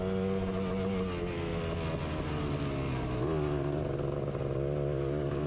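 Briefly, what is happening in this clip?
Honda TRX250R ATV's two-stroke single-cylinder engine running under way. The revs rise and fall back several times as the throttle is worked.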